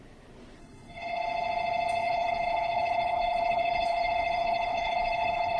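Station departure bell ringing steadily for about five seconds, starting about a second in and cutting off sharply.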